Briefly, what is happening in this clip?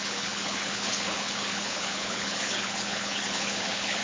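Aquarium water pump running: a steady low hum under a constant rush of water.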